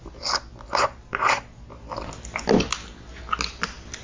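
Close-up handling of a green plastic jar of aloe vera gel: the lid is unscrewed and the clear plastic inner cover lifted, giving scattered crinkly clicks and taps, with one louder knock about two and a half seconds in.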